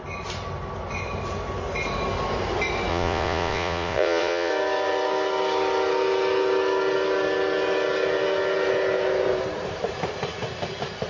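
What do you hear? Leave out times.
An Amtrak passenger train's multi-chime locomotive horn sounds two long blasts.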